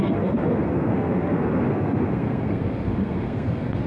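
Steady rushing outdoor background noise with no distinct events.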